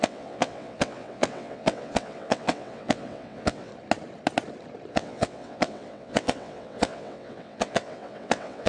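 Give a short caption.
Aerial fireworks display.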